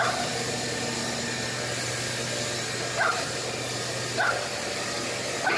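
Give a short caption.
Small street dogs barking at a toy lion on a remote-control car.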